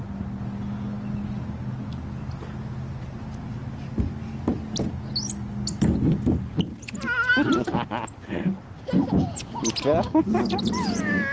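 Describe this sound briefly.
A steady low hum.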